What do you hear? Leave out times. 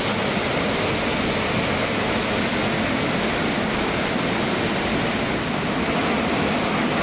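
Small mountain waterfall and the stream cascading below it, making a steady rushing of falling water.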